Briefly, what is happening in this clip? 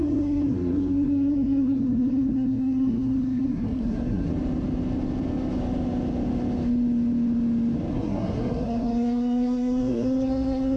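2016 BMW S1000RR's inline-four engine through its stock exhaust, heard from the rider's seat while riding, its pitch slowly falling and rising several times as the throttle changes, over a low wind rush.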